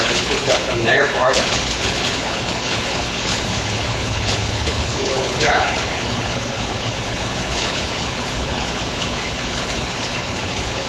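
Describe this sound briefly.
Steady rushing hiss of running water from the shop's aquarium filtration, with a few light crinkles as a plastic fish bag is handled.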